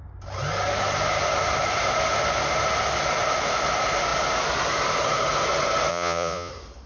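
Anko hair dryer switched on through a smart plug. About half a second in it starts with a steady blowing rush and its motor spinning up, runs for about six seconds, then cuts out as the plug switches off, its motor winding down.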